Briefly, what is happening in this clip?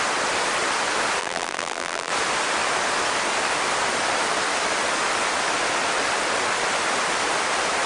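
Large waterfall, water pouring over rock ledges into a pool: a steady, even rush of falling water with no breaks.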